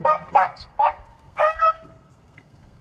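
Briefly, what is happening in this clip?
Beagles barking and baying in short, repeated bursts, the hounds on a rabbit's scent trail.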